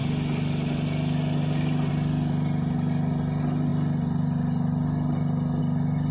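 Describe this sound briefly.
Maytag Model 72D two-stroke gasoline engine running at a steady speed as it drives the wringer washer. It runs smoothly and evenly, in good working order.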